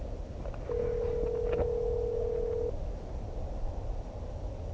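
Ringback tone of an outgoing phone call on speakerphone: one steady tone about two seconds long, starting about a second in. The call is ringing and has not been answered.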